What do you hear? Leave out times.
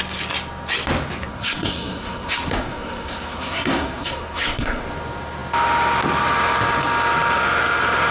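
Kitchen handling noises during pizza dough prep: a run of sharp clicks and knocks.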